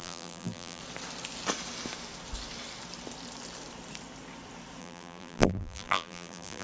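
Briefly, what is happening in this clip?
Close-miked chewing of big mouthfuls of spicy cold noodles (jaengban-guksu, noodles the eater calls tough and chewy), with scattered sharp mouth and chopstick clicks.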